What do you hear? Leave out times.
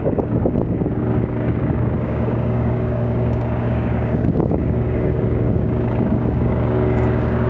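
Helicopter flying nearby, its rotor and engine running with a steady, droning hum.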